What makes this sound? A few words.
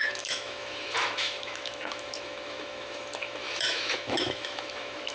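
spoon and bowl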